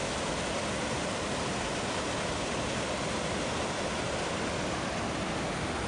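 Waterfall pouring down a rock face into a pond: a loud, steady rush of water.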